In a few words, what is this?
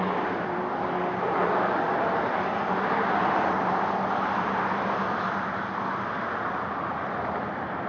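motorcycles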